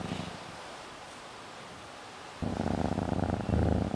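Domestic cat purring while held. The purr fades out about half a second in and starts up again a little after two and a half seconds.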